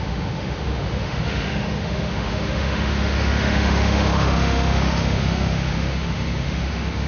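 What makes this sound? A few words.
rumble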